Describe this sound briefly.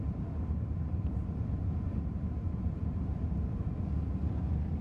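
Cabin noise of an Airbus A380 with Rolls-Royce Trent 970 engines on its landing roll: a loud low rumble with a steady thin whine and a few light knocks.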